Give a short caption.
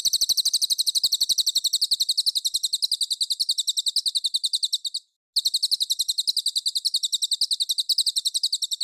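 Cililin (crested jay) calling in two long, very rapid, high-pitched rattling trills.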